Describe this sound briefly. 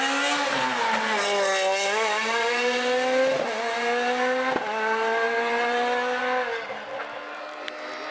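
Ford Fiesta S2000 rally car's 2.0-litre naturally aspirated four-cylinder engine revving hard as the car approaches and passes. Its pitch climbs and drops again and again with gear changes and lifts, and the sound grows louder to a peak as the car goes by.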